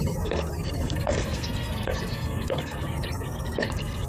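Footsteps on a wooden floor: five faint, sharp taps spaced a little under a second apart.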